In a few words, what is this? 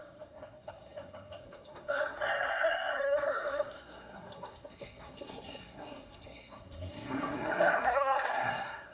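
rooster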